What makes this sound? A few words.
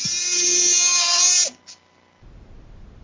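bone saw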